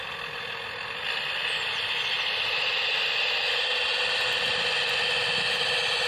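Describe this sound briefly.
RC model O&K L55 wheel loader working snow: its electric drive and hydraulics whine steadily, the pitch dipping and recovering several times under load.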